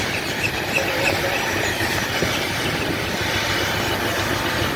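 Ford Mustang engine and exhaust running with a low, steady rumble as the car rolls slowly through the lot.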